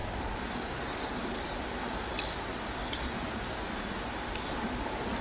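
A hand kneading rice and curry on a plate and squeezing a lemon wedge: soft wet squishes and small sharp clicks, over a steady low background rumble. A soft knock comes near the end.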